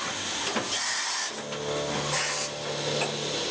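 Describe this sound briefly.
CNC machining centre cutting a brass fitting: spindle whine and tool cutting noise with coolant and chip spray. Whining tones start, stop and glide as the tool moves, among repeated short bursts of hiss.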